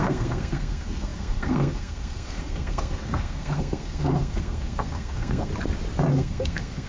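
Water lapping against the hull of a small drifting boat, over a steady low rumble, with a few short louder slaps.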